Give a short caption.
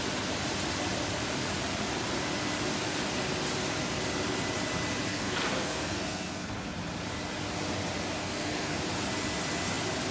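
Plastic agglomerator plant running.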